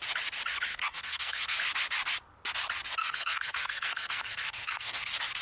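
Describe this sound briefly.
Body filler on a Reed 108 bench vise body being sanded by hand with a sanding block: quick, scratchy back-and-forth strokes.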